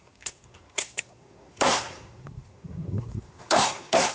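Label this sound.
pistol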